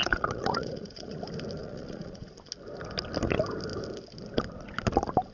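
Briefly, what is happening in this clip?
Underwater sound of a snorkeling swim.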